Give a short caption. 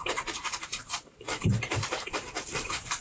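Crisp crunching and chewing of raw peeled red onion, bitten off in pieces and chewed close to the microphone, a dense run of sharp crackles.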